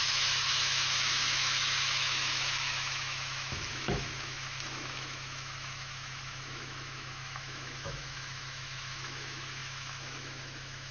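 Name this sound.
frying pan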